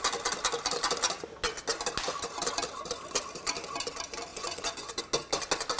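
Wire whisk beating a thin liquid dressing in a small stainless steel bowl: rapid, even clicks of the tines against the metal, with a short break about a second in.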